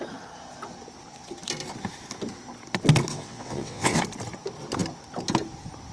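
Knocks, clicks and rattles of fishing tackle being handled in a boat, loudest about three seconds in, over a steady high trill of tree frogs.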